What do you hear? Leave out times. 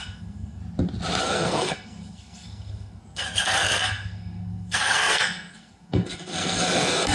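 Tile adhesive being scraped and smoothed onto the back of a ceramic subway tile with a spreader.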